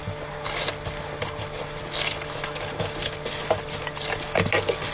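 Soft, faint rustling and squishing of a hand working flour as lukewarm water is poured in to form dough, with small clicks scattered through it. A single sharp knock stands out about four and a half seconds in.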